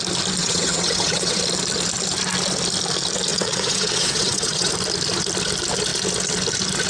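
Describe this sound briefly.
Water trickling and pouring through a tiered garden fountain of clay pots, spilling from a tipped pot into a bowl and on into a lower pot.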